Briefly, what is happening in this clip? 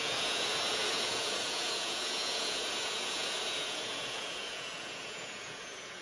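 Dongcheng DJG03 2100 W cut-off saw's brushed motor, started with a brief squeeze of the trigger and running free with no load.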